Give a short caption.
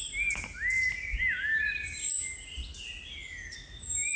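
A chorus of wild birds, many short rising-and-falling calls repeating over and over.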